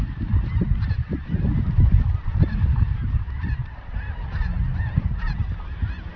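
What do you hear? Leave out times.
Snow geese calling.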